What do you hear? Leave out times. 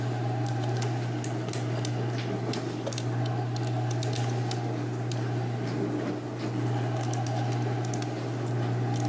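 Small, irregular clicks and light scratching as fingers and a thin metal tool work at the edge of a laptop LCD panel by its ribbon connector, over a steady low hum.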